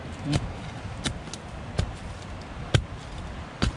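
A hand digging tool chopping into the ground and roots at the base of a small tree that is being dug out: five sharp strikes, about one a second.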